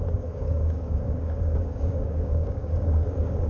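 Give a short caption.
Wind buffeting a helmet- or bike-mounted GoPro's microphone, mixed with a bicycle's tyre noise on pavement during a ride: a steady low rumble.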